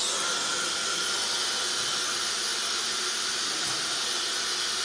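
An LM4-CNC-7000 aluminium profile CNC machining centre running: a loud, steady hiss with a faint whine in it comes on suddenly just after the start and holds.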